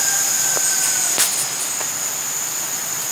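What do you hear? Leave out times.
Insects calling in a steady, high-pitched drone.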